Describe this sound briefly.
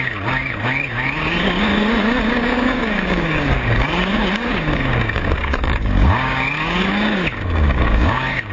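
Small gas two-stroke engine of a 1/5-scale RC buggy, heard from on board as it races. The revs rise and fall again and again as the throttle is worked, with a few knocks along the way.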